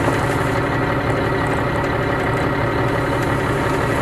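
M142 HIMARS truck's diesel engine idling steadily, heard from inside the crew cab.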